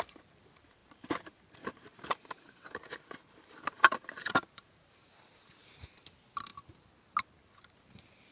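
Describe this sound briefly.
Shotgun shells clicking and clattering against each other as a hand rummages through them in their cardboard box. The clatter comes in quick bunches.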